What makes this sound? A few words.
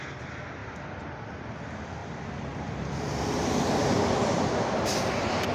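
traffic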